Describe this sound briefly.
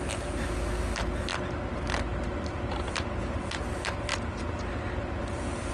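Small battery-powered toy fan running with a steady faint motor hum, broken by about ten sharp, irregular plastic clicks and taps as a cat paws and nuzzles at its spinning blade.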